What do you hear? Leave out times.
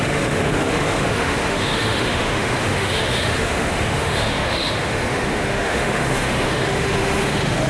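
City street traffic.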